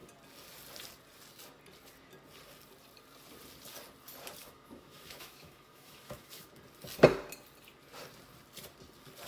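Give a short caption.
Hands kneading ground beef and stuffing mix in a glass bowl.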